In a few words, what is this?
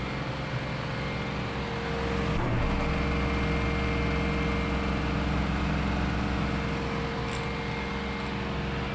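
drain pump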